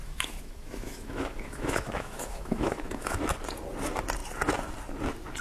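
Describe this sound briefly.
Shaved ice being bitten and chewed close to the microphone: a dense, irregular run of crunches and crackles.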